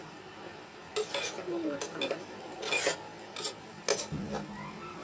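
Metal spoon stirring chopped winged beans in a metal cooking pot, clinking and scraping against the pot in irregular strokes that begin about a second in.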